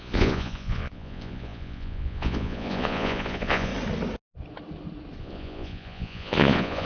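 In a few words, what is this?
voices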